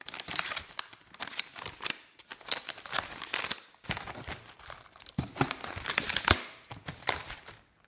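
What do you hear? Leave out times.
Plastic packaging crinkling and rustling as a gift basket of spice jars and packets is unpacked by hand, with many small clicks and knocks.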